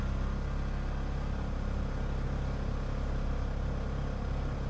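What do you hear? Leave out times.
Polaris 570 off-road vehicle's engine running steadily under way on a trail, its pitch shifting only a little, over a constant rush of riding noise.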